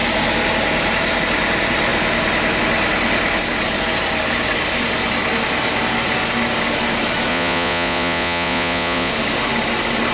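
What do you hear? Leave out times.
Band sawmill running steadily, its blade sawing lengthwise through a squared acacia hardwood beam: a continuous machine hum mixed with the hiss of the cut.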